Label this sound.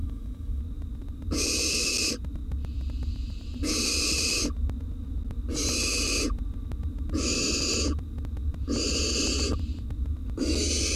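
barn owl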